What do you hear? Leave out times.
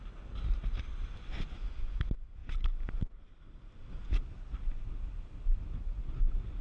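Wind buffeting the microphone over sea waves washing against rocks, gusting up and down.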